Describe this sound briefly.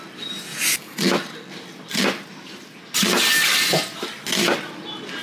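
Kitchen knife cutting an onion and striking the cutting board.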